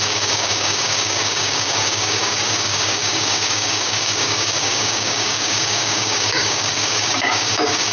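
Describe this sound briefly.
Chopped onions, green chillies and ginger sizzling steadily in butter in a nonstick frying pan as their water cooks off.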